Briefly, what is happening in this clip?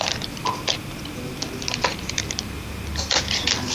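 A clear plastic packet holding a chipboard craft kit being handled as the chipboard piece is pulled out of it: scattered light crinkles and clicks in several short clusters.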